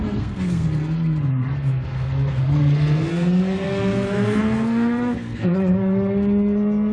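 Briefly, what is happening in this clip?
Racing car engine driven hard on a slalom course.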